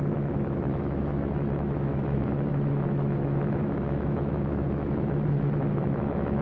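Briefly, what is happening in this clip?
Steady low drone of propeller aircraft engines, a deep hum that slowly swells and fades.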